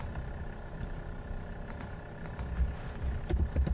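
Steady low background hum with scattered faint clicks, a quick cluster of them near the end, typical of typing on a computer keyboard.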